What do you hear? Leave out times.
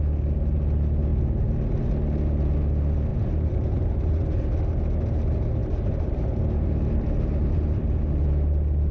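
Rotax 582 two-stroke engine of an X'Air microlight running steadily at low power.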